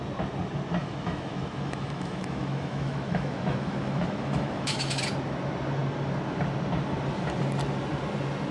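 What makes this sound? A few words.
train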